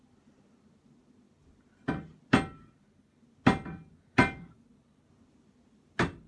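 A baking pan knocked against the kitchen counter five times, each knock sharp with a short ring: the pan is being tapped to shake out loose flour after flouring it for a cake.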